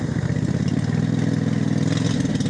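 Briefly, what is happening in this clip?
Montgomery Ward riding garden tractor's engine running steadily while the tractor is driven through flooded mud, its pitch rising and falling now and then as it is worked.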